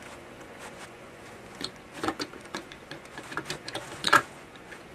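Light clicks and taps of plastic Lego pieces being handled, scattered over a couple of seconds from about two seconds in, the loudest near the end.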